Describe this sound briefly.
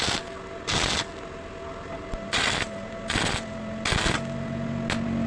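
Stick (arc) welding on steel sprockets: the electrode arc crackles in a series of short tack-weld bursts, about a dozen.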